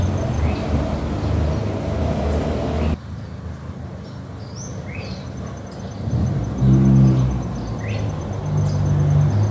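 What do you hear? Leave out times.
Outdoor ambience.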